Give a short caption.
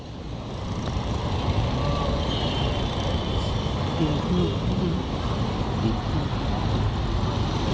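Steady road traffic noise from passing vehicles, mixed with indistinct voices.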